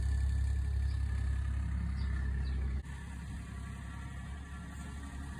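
Skid steer loader engine running steadily, clearing snow with a front-mounted snowblower attachment. About three seconds in the sound cuts abruptly to a somewhat quieter stretch of the machine running.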